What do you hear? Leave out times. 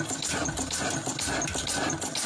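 Old stationary diesel engine running steadily at an even, unchanging beat.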